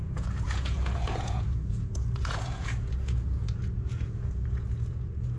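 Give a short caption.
Scattered crunches and rustles over a steady low hum.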